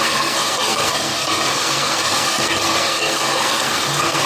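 Carrot and zucchini pieces sizzling in oil in a stainless steel pot as they are stirred with a wooden spoon, the spoon scraping and knocking against the pot several times over a steady hiss.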